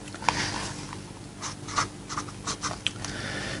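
Felt-tip marker writing on notebook paper: a run of faint, short scratchy strokes as letters and a line are drawn.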